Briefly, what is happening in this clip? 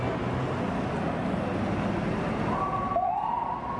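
Fire truck siren wailing over the apparatus' engine noise.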